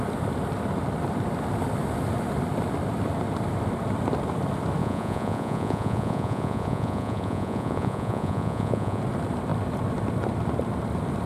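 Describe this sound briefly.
Fishing-boat engines running steadily under a constant wash of rough surf.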